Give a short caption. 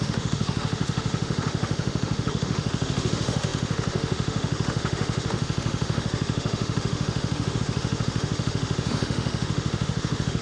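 Engine of a custom Craftsman riding-mower mud mower idling steadily, with no revving.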